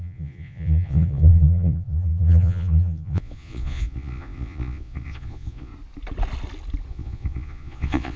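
Gusty wind rumble on the microphone over water lapping at a jet ski's hull, changing suddenly about three seconds in to quieter lapping with small splashes as a hooked snapper is brought to the surface.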